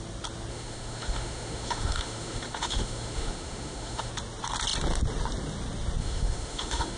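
Blue tits and great tits pecking at rolled oats in a plastic bowl and hopping on its rim: irregular small clicks and taps. A louder cluster of taps with a dull thump comes about five seconds in.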